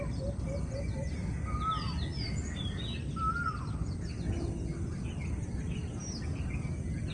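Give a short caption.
Birds calling outdoors: many short high chirps and whistles overlapping throughout.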